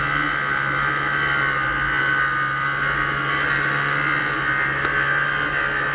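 Arctic Cat Bearcat 340 snowmobile's two-stroke engine running steadily under way, holding an even pitch and level.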